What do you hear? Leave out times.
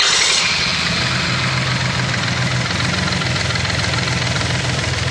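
Yanmar D36 diesel outboard motor being started: a high steady warning tone sounds while it is briefly cranked.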